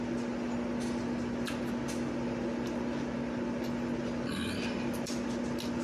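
Electric fan running with a steady hum, with a few faint clicks and one short rustle about two-thirds of the way through.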